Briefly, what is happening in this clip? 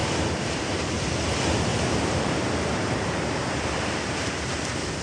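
Ocean surf.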